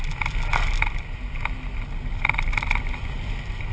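Road and wind noise heard inside a moving car's cabin: a steady low rumble, with a few short scattered taps and clicks.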